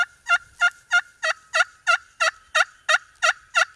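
Wild turkey yelping: a long, even series of about fourteen loud yelps, roughly three a second, starting softer and growing louder.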